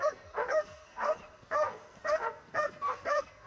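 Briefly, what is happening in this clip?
Belgian Malinois barking repeatedly as it lunges on its leash at a decoy wearing a bite leg sleeve.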